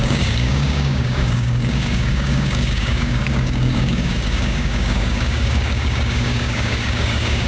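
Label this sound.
car engine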